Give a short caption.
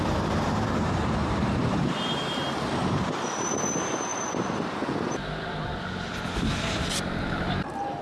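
Street traffic noise: a steady rumble of passing road vehicles.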